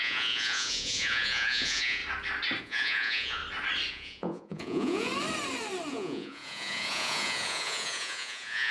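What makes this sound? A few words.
electric drill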